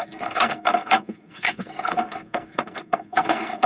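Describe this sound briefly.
Scattered light clicks, knocks and clinks of screws being backed out of a portable air conditioner's plastic outer shell and set down on a table.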